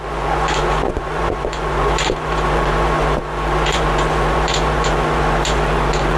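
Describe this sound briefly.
Marker pen tapping and stroking on a whiteboard as tick marks are drawn.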